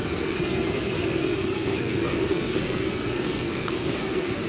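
Steady rushing of a gas burner under a wok of deep-frying oil, with the oil bubbling around battered chicken pieces; a single light knock just at the start.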